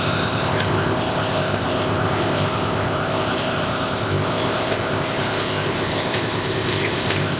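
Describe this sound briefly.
A small engine running at a steady drone with a low hum and no change in speed. Over it, dry branches crackle and rustle as they are pulled off a brush pile.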